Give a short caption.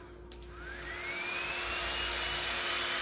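Electric heat gun switched on, its fan whine rising as it spins up.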